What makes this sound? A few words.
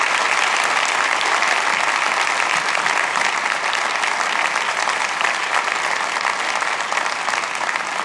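audience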